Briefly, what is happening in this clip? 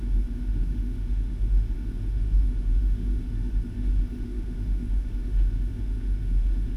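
Cabin noise of a Boeing 757 taxiing: a steady low rumble with a faint hum, from the jet engines at idle and the aircraft rolling along the taxiway.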